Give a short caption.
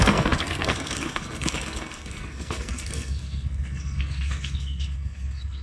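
A mountain bike passes over a stony dirt track, its tyres crunching on loose gravel.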